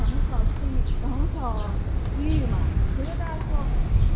Hot weather, Starting from the alley toward the main road, Traffic noise